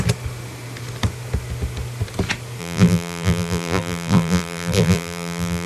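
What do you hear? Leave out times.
Computer keyboard keystrokes, a dozen or so sharp taps at irregular intervals, over a steady low hum.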